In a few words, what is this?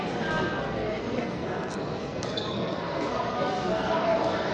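ball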